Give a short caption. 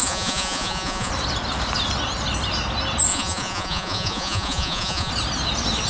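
Small birds chirping and twittering continuously over a steady outdoor background rumble, with a few brief louder ticks.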